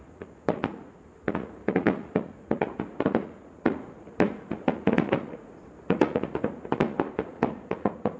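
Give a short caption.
Fireworks display.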